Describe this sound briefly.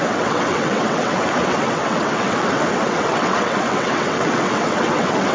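River rapids rushing steadily: an even, unbroken noise of turbulent white water running over and around rocks and a log.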